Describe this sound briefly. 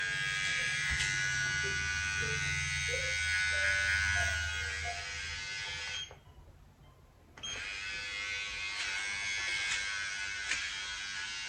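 New OVLUX cordless T-blade hair trimmer on its first run, its blade freshly sprayed.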